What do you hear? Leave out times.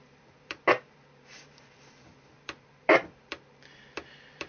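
Domico Convoy 1 27/81 FM CB radio being stepped through its channels.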